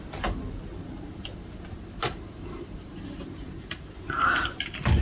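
A handful of faint clicks and light scratches as threads are picked and pulled off the edge of a woven sinamay strip by hand, with a short rustle and the loudest click about four and a half seconds in.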